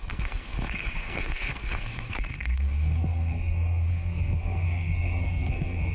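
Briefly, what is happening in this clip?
Jet ski engine running at speed over the sea.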